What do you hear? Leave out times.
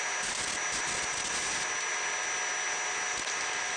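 Gravity-feed airbrush hissing as air sprays, cutting in and out abruptly as the trigger is pressed and released: short bursts.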